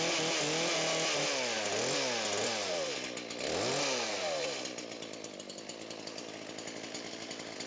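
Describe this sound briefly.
Shindaiwa 451S two-stroke chainsaw running just after a choke start: revved up and down several times.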